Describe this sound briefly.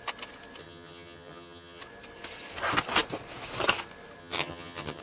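Pleated window blind being hung back onto its mounting brackets by hand: scattered light plastic clicks and ticks.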